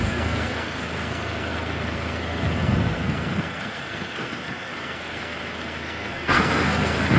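A motor vehicle's engine running steadily, heard as a constant low hum with a few low thumps. About six and a half seconds in, a louder, hissier noise sets in abruptly.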